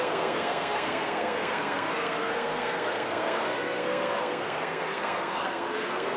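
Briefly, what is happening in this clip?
Dirt-track modified race cars running at race speed, several engines heard together, their pitch rising and falling as the cars circle the oval.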